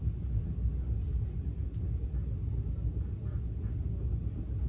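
Steady low rumble of an NJ Transit Multilevel passenger coach running along the track, heard from inside the car.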